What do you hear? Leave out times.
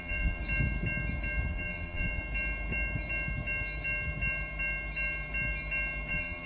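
Approaching freight train led by an EMD SD75I diesel locomotive: a steady diesel rumble with the locomotive bell ringing throughout.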